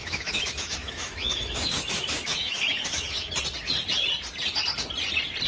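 Budgerigars chattering in continuous warbling chirps, with wings fluttering as the birds fly about the cage.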